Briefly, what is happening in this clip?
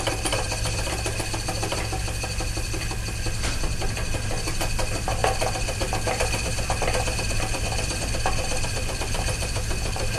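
Wooden treadle spinning wheel running steadily while plying yarn.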